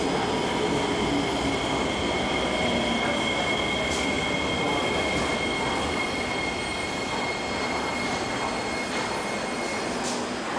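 SMRT C151 metro train standing at the platform with its doors open, its equipment running with a steady noise. Over it sits a steady high two-note whine that stops about ten seconds in.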